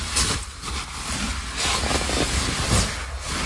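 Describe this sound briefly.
Nylon sleeping bag rustling and swishing as it is shaken out and spread over the bed.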